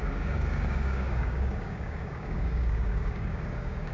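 Off-road 4x4 SUV's engine running at low revs as it crawls over a muddy forest rut: a steady low rumble that eases off briefly around the middle.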